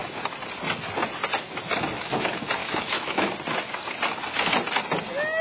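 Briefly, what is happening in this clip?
Fish leaping out of the water around a small boat: a rapid, irregular scatter of splashes and knocks against the hull over the noise of the water.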